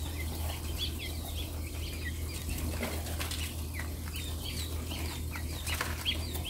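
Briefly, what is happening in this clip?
White king quail (mini quail) scratching, pecking and shuffling in dry rice-husk bedding in a plastic tub, giving scattered faint clicks and rustles, a few sharper knocks and occasional faint high peeps. A steady low hum lies underneath.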